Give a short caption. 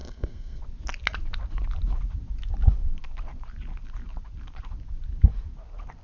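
A dog chewing and biting food close to a sensitive microphone: irregular crunching and clicking.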